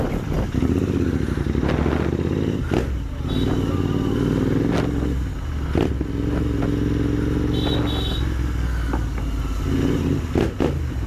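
Royal Enfield Interceptor 650's parallel-twin engine running through an aftermarket AWM exhaust while the bike is ridden, a steady deep drone, with a few sharp clicks over it.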